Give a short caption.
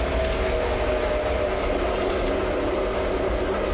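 Tram running along the track: a steady rumble of wheels on rail.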